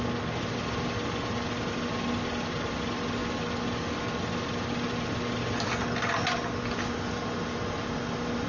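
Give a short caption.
LG V194H DVD/VCR combo's deck winding a T-120 VHS cassette at high speed in fast-forward or rewind.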